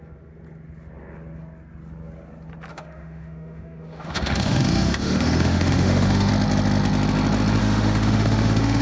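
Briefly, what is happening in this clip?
Victa Silver Streak 160cc two-stroke lawnmower engine on a cold start.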